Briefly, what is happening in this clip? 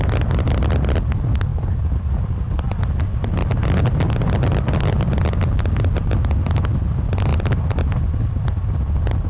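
Wind rushing over the microphone of a camera mounted on a tandem hang glider's wing in flight: a loud, steady low rumble with rapid buffeting.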